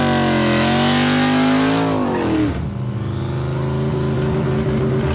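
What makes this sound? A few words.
car engine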